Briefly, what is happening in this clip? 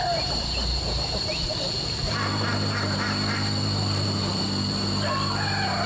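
White domestic ducks quacking repeatedly, in runs of short calls with pauses between.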